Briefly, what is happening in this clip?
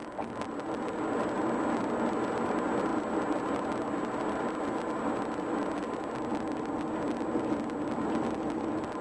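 Steady road noise of a moving car heard from inside the cabin: tyre and engine hum.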